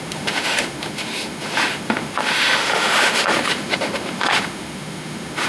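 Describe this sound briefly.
Folded paper instruction sheets being handled and unfolded: crinkling and rustling with sharp paper snaps.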